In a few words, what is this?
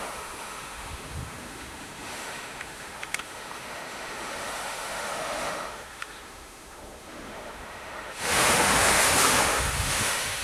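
waves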